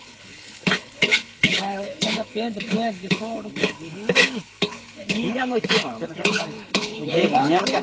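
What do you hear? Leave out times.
A spoon stirring and scraping in an aluminium pot of frying onions, with frequent sharp clicks of the spoon against the pot.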